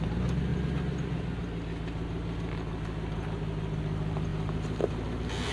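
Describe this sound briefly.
Off-road vehicle's engine running.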